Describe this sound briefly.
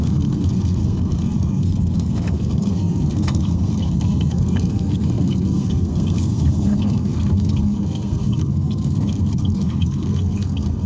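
Steady low drone of a car's engine and tyres heard from inside the cabin while driving on a rain-soaked road, with an even hiss of wet road over it.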